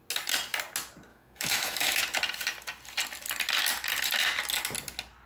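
Rapid clattering and clicking of small hard objects being handled or rummaged through. A short burst comes just under half a second in, then a longer run of about three and a half seconds.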